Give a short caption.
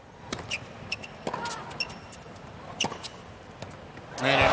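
Tennis serve and short rally.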